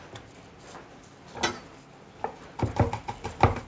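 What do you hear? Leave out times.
Kitchen clatter: scattered knocks and clinks of dishes, utensils and containers being handled.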